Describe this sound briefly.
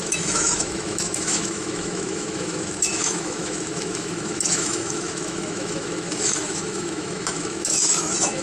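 Spice paste and pressure-cooked mutton sizzling in oil in a kadai, a steel spatula stirring and scraping against the pan with irregular clinks: the meat is being fried down (kosha) in the masala for a mutton curry.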